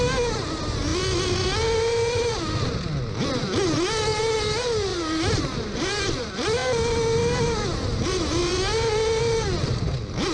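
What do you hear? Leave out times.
1/8-scale nitro RC buggy's two-stroke glow engine heard up close from a camera mounted on the car, revving hard on the straights and dropping off into the corners.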